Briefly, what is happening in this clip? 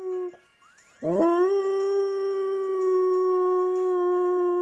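A dog howling.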